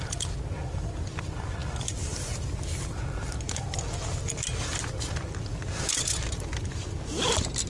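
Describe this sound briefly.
Handling noise: a series of short rasps, about seven, at irregular intervals, over a steady low rumble.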